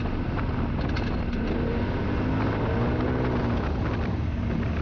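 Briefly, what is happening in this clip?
Off-road side-by-side driving fast on a dirt desert trail: a steady engine-and-drivetrain rumble whose pitch rises and falls several times as the throttle changes, with heavy wind noise on the microphone and scattered clicks and rattles from the rough ground.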